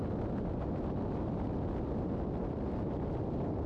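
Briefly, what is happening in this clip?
Steady wind rush and engine drone of a light aircraft in flight, heard from a camera mounted outside on the airframe; an even noise with no changes.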